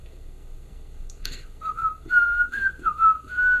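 A person whistling a short tune of about six notes, one thin high note at a time, starting a little under two seconds in and stopping just before speech.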